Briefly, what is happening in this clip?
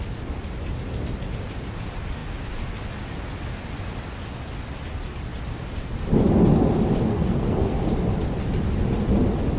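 Thunderstorm: steady rain with thunder.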